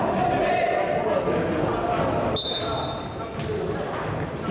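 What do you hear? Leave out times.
Futsal match in a large hall with echo: the ball thudding off feet and the wooden floor, a few short shoe squeaks on the hardwood, and players' voices calling out.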